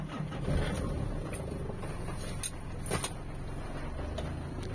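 A pickup truck's engine running, heard from inside the cab as the truck is driven and turned around. The sound comes up suddenly at the start and then holds steady and low.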